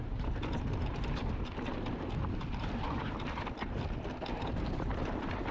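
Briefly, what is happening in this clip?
Mountain bike riding fast down dry dirt singletrack: a steady low rush of wind on the microphone with the tyres on dirt, and many quick rattles and clicks from the bike over the bumps.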